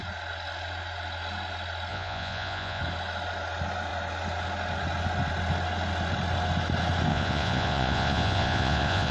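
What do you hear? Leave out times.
Sonalika DI-50 RX tractor's diesel engine running steadily while pulling a rotary tiller through the soil.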